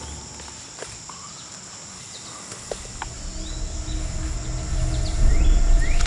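Woodland ambience: a steady high insect drone, a few short bird chirps and a few light clicks. A low rumble swells up over the second half.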